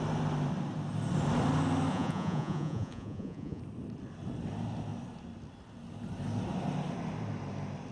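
Chevy Tahoe's engine running and revving, swelling louder about a second in and again near the end.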